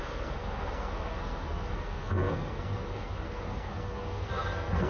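Ferry-port ambience: a steady low rumble with a car driving along the quay, broken by a dull thump about two seconds in and a smaller one near the end.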